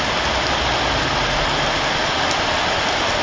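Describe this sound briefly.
Heavy rain falling in a steady downpour, a constant even hiss of drops with no let-up or thunder.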